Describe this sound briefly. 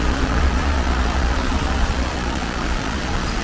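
Steady city street traffic noise: a continuous low rumble of passing cars and buses.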